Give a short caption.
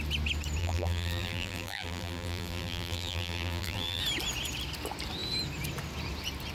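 Mute swan cygnets peeping continuously in many short, high calls as they feed.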